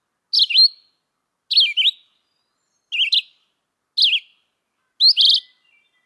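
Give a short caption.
Red-eyed vireo singing.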